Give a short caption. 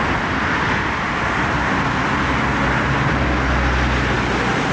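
Diesel engine of a Daewoo 255LC-V hydraulic excavator running as a steady drone while it digs soil out of a trench.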